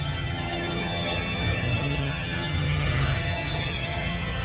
Cathédrale de Noyon, Grandes Orgues, la répétition
Noyon, France, 15 July 2011